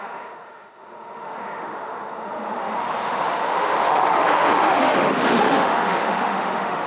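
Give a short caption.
A Porsche Cayenne Turbo's twin-turbo V8 and tyres as it drives past.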